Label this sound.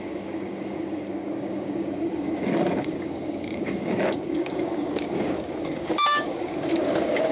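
car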